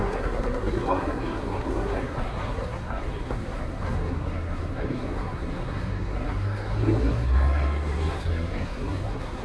Cahors, Pont Valentré / Cahors, the medieval Valentré Bridge.